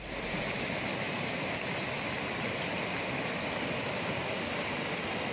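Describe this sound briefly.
Floodwater rushing in a fast torrent.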